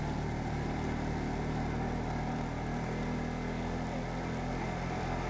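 Off-road vehicle engine running at a steady, unchanging pitch as the vehicle drives along a dirt trail.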